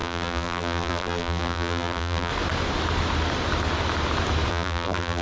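Rain falling on a river's surface: a steady hiss with scattered sharp ticks of single drops, over a low steady rumble.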